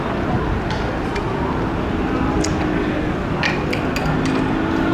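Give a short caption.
Open-air football pitch ambience.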